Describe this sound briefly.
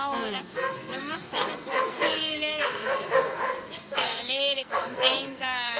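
A woman talking into a hand-held recorder close to her mouth.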